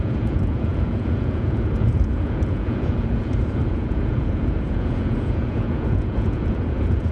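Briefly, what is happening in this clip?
Car driving at highway speed, heard from inside the cabin: a steady low rumble of tyre, road and engine noise.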